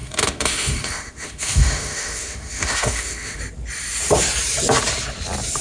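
A page of a paperback colouring book being turned by hand: faint paper rustling and scraping with a few soft ticks, then hands pressing the open pages flat.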